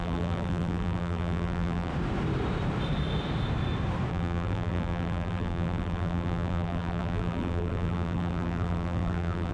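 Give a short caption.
Steady street traffic, mostly motorbikes and scooters passing.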